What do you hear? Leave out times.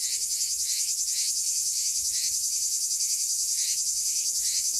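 A steady, high-pitched chorus of insects with a fine pulsing texture.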